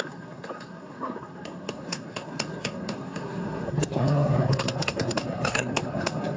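Irregular light metallic clinks and taps of steel tools and wheel nuts against a truck's steel wheel hub, coming thicker in the second half. A low steady engine hum comes in about four seconds in.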